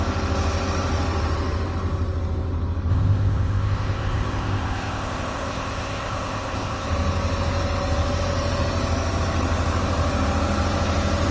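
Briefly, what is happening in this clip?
Tractor engine running steadily while driving a rear-mounted flail mower that is cutting grass, a continuous low drone.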